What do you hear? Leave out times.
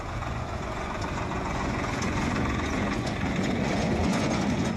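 Diesel farm tractors hauling trolleys loaded with soil drive past close by, their engines running under load, with short knocks and rattles from the trolleys.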